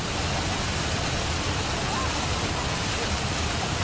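Steady rush of pouring, splashing water.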